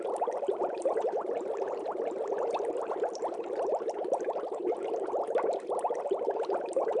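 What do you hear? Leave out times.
Continuous bubbling water, a dense, even crackle of small bubbles that runs on without a break.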